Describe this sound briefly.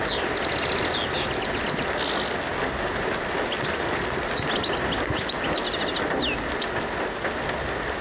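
European goldfinch singing.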